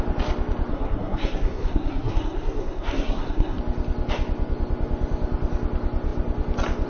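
A steady, fast, low mechanical pulsing with a hum over it, about ten beats a second, like a motor running. A few short rustles and clicks come and go over it, the thickest cluster near the end.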